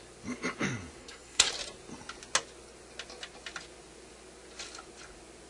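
Sharp clicks and light ticks of hand tools and component leads being handled inside a vintage tube radio's metal chassis during capacitor replacement. Two louder clicks come about one and two seconds in, with scattered smaller ticks after.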